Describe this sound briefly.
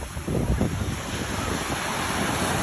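Small surf breaking and washing in the shallows at the shoreline, with gusting wind on the microphone.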